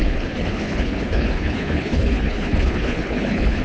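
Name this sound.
camera handling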